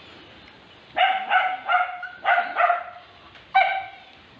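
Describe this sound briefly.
A small dog yapping: about ten short, high-pitched barks in quick runs of two or three.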